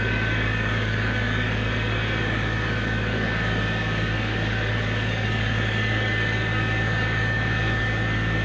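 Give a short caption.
New Holland compact tractor engine running steadily while towing a sawmill.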